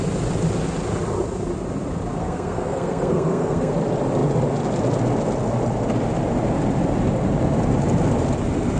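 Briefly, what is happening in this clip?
Automatic car wash heard from inside the car: water spraying against the glass and body, and rotating brushes scrubbing along the car, a continuous rushing and rumbling.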